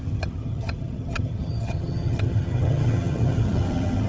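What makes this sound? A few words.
knife chopping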